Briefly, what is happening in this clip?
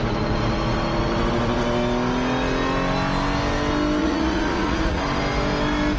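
Race car engine heard from inside the cockpit, revving up and dropping back repeatedly as it shifts gears and brakes.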